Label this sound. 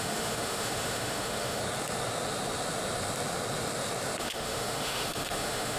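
gas stove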